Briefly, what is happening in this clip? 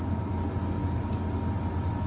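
Steady low hum and rumble of running kitchen machinery, with a thin high whine held over it.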